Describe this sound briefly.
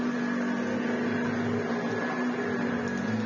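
Hoover Junior U1104 flat-belt upright vacuum cleaner running steadily, its motor giving a constant hum and a high whine. The machine is working well after its repair.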